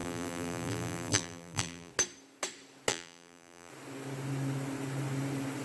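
Five sharp hammer taps on a small pin punch, about two a second, driving a spile into a hole in an oak wine barrel to plug a leak at the croze.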